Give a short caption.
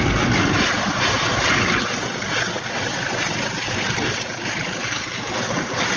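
Train running steadily, heard from the cab of a Baldwin Pacific steam locomotive.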